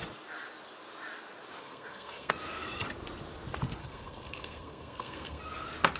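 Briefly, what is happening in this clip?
Long wooden rolling pin working a thin dough sheet on a cloth-covered table.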